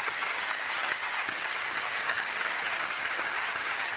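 Studio audience applauding: a dense, steady patter of many hands clapping.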